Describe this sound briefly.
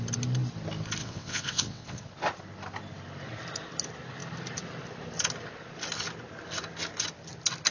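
Ratchet spanner clicking in quick irregular runs, with metal tools clinking, as bolts on a ride-on mower's frame and transaxle are undone.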